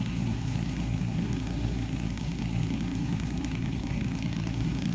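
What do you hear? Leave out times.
Motorboat engine running steadily at speed, with water rushing along the hull.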